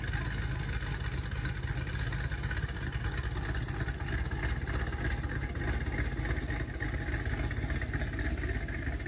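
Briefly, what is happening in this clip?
A car engine running steadily, with most of its sound low in pitch.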